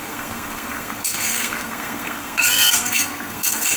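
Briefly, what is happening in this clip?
Utensils clinking and scraping against steel pans as a ground spice paste is scraped from one pan into a simmering curry in a steel karai and stirred in, over a steady low hiss.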